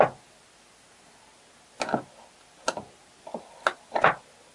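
Sharp clicks and taps from metal parts of an old mortise door lock being handled and fitted inside its case, about six separate clicks with the loudest near the end.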